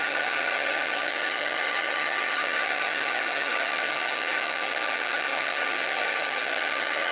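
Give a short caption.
Handheld craft heat tool blowing hot air to dry watercolor paint: a loud, steady fan rush with a constant whine.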